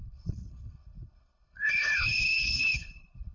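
A loud finger whistle, held steady for about a second, starting about one and a half seconds in with a short up-and-down flick in pitch and a breathy hiss.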